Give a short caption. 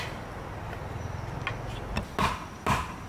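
Split bamboo slats being driven into the ground with a wooden mallet.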